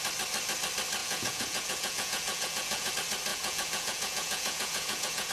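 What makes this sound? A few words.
car engine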